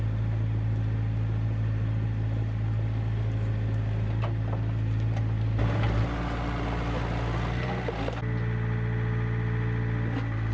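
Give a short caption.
Takeuchi TB153 mini excavator's diesel engine running steadily.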